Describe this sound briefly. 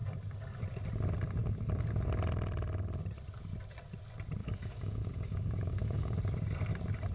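Wind buffeting a GoPro's microphone on a Prindle 16 catamaran under sail, a deep uneven rumble, mixed with water rushing and splashing along the hulls. It swells and eases irregularly with the gusts and chop.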